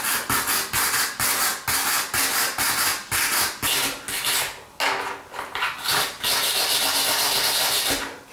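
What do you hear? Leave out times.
Small brass wire brush scrubbing a pocket knife's pressed-plastic handle scale in rapid back-and-forth strokes, with short pauses.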